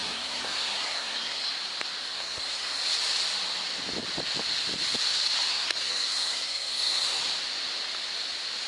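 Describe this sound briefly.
The Bisenzio river in flood, its swollen water rushing in a steady, loud hiss.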